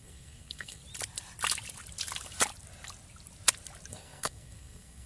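Gloved hands digging and sloshing through wet mud, giving irregular short squelches, splats and drips.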